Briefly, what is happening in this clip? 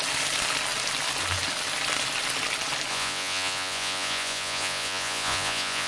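Canned sardines in tomato sauce with onions and garlic sizzling in oil in a wok.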